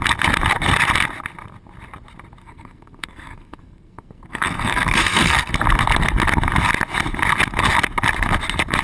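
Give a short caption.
Loud, continuous rattling and scraping from a loosely attached GoPro bouncing and rubbing against a running dog's back and fur.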